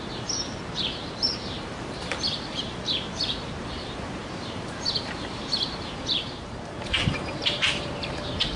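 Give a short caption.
Small songbirds chirping.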